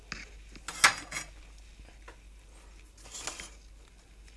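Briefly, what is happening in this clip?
A few sharp metallic clinks and knocks as the heavy 150 W soldering iron is lifted off the soldered battery post and put down.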